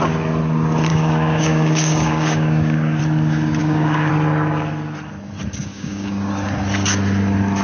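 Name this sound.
engine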